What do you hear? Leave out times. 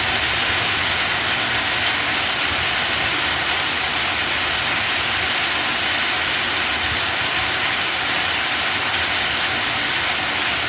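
Steady heavy rainfall pouring on banana plants, an even, unbroken hiss.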